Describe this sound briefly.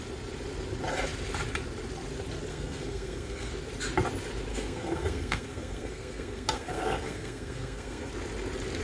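Chickpeas and potato frying with a steady sizzle in a shallow pan, stirred with a metal ladle that scrapes and clinks against the pan.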